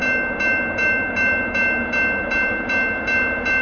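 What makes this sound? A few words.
crossing bell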